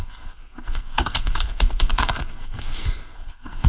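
Typing on a computer keyboard: short runs of key clicks, mostly in the middle, with a few more near the end.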